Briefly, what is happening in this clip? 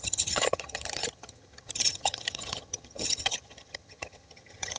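Steel high-pressure fuel lines and their fittings being handled and fitted back onto the fuel injectors.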